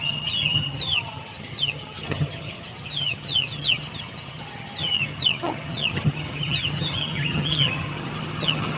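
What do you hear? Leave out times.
Sooty-headed bulbul (kutilang) calling: a quick scatter of short, sharp notes that sweep downward, mixed with a few brief lower steady notes.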